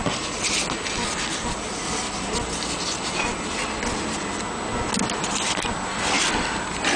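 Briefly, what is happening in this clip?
Willcox & Gibbs single-thread chain-stitch sewing machine running while it sews a seam through velvet.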